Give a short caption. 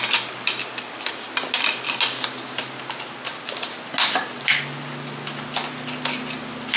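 Plastic CD jewel case and its packaging being handled: irregular small clicks and crackles.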